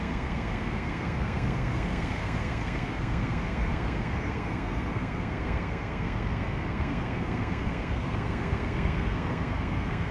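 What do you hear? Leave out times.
Steady road traffic noise from an elevated expressway.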